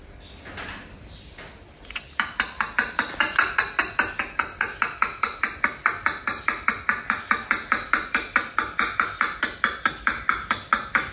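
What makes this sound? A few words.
tapping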